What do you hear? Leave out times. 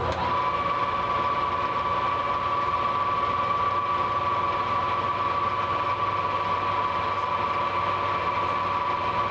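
Metal lathe's spindle starting up and running with a steady gear whine while turning down a metal shaft.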